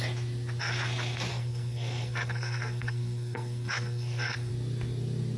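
Room tone with a steady low electrical hum, overlaid by scattered light rustles and taps of handling, the sharpest a single click about three and a half seconds in.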